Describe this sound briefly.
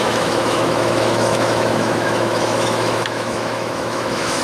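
New Holland T7030 tractor's six-cylinder diesel running steadily under load, pulling a Pöttinger loader wagon as it picks up grass silage.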